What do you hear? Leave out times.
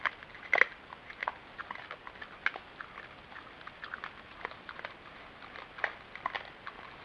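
Collared peccaries feeding at a corn bait: irregular sharp crunches as they chew the dry kernels, in quick clusters and scattered singles.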